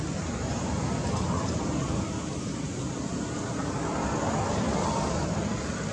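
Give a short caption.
Steady background road-traffic noise.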